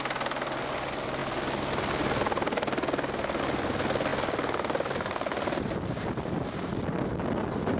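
A single-engine helicopter's rotor and turbine running loud as it comes in close and descends to land. From about two-thirds of the way through, rotor downwash rushes over the microphone in gusts.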